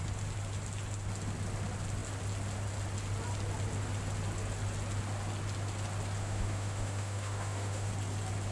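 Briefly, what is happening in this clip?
Heavy monsoon rain pouring steadily: a continuous hiss of downpour on trees and a waterlogged road.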